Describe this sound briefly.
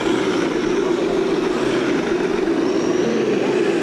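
Axial SCX10 Jeep Cherokee RC crawler's electric motor and gearbox whining steadily as it crawls slowly over rocks.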